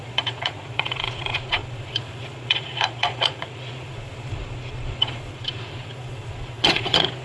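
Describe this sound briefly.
Irregular light metallic clicks and clinks of a hand wrench working on the bypass oil filter housing's fittings.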